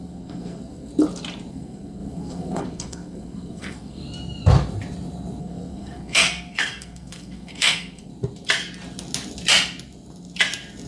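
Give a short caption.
A hand-held lighter being struck over and over.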